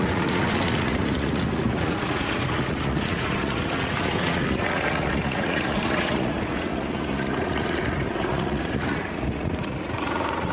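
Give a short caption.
Propeller engines of World War One replica aircraft, among them a Fokker Dr.I triplane replica, droning overhead as they fly past, the engine note sliding up and down in pitch with each pass.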